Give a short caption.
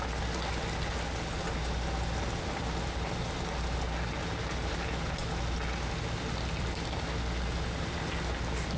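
A pan sauce simmering and sizzling as chicken breasts are laid into it: a steady crackling bubbling, with a few faint clicks of a fork against the stainless steel pan.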